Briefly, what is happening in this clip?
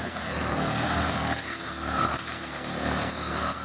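Petrol brush cutter engine running steadily, its pitch rising and falling as the throttle is worked while it cuts grass.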